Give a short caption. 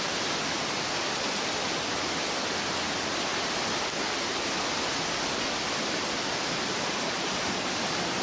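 Flash floodwater rushing and churning in a fast, steady torrent.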